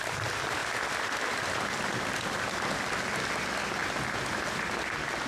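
Audience applauding: many hands clapping at once, steady throughout.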